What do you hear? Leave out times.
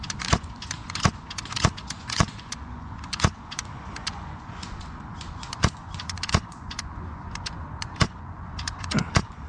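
Airsoft gunfire.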